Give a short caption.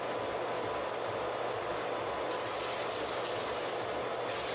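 Electric potter's wheel running steadily, its motor giving a low hum with a faint steady tone, while wet hands rub against the spinning clay.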